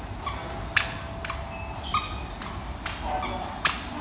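A toddler's squeaky shoes chirping with each step as he walks on a tiled floor: a series of short, sharp, high squeaks about two a second, uneven in spacing.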